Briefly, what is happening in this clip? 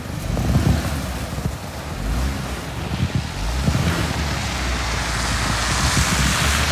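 A Jeep Wrangler Unlimited moving slowly with its engine running low, pushing a homemade snow plow through snow, with scattered sharp knocks and clatters.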